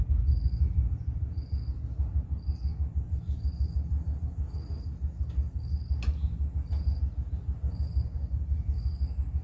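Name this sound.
insect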